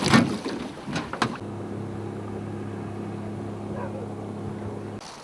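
Knocks and scuffs as a motorboat is pushed off a rocky shore, then a boat motor running steadily at low revs with a low, even hum that stops abruptly about a second before the end.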